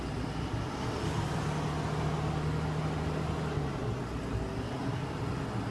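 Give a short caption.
JCB backhoe loader's diesel engine running steadily while the machine is driven, heard from inside the cab.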